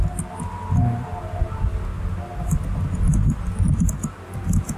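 Typing on a computer keyboard: an irregular run of key clicks with dull thumps, the loudest just after the start.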